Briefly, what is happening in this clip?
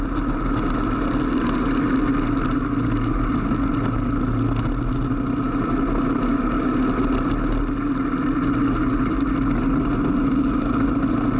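Racing kart engine running steadily at speed, heard from on board the kart.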